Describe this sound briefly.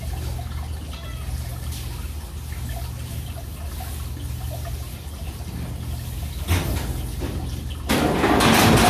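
Stainless steel floor pan of a cat cage sliding along its metal runners.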